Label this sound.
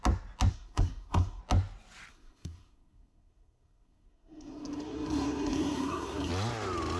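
chainsaw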